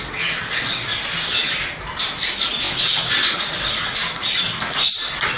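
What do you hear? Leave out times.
White squirrel nibbling a crunchy puffed snack held in its paws: a run of quick, faint, crisp ticks.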